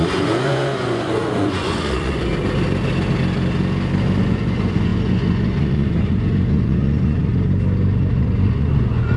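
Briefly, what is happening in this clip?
Tuned, turbocharged four-cylinder engine of a Lancia Delta HF idling through a decatted exhaust.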